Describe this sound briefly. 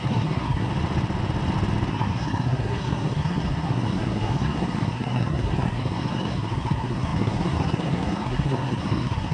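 Go-kart engines running hard during a race, heard from on board a kart.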